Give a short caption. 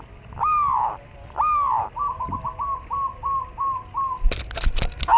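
Zebra dove (perkutut) singing: a quick run of short cooing notes.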